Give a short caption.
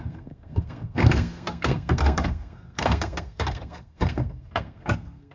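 Irregular knocks, clunks and scraping as a replacement power-window regulator is forced into a GMC Envoy XUV's midgate, bumping against the door frame while it is worked into place.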